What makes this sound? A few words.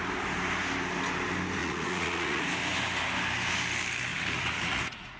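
road traffic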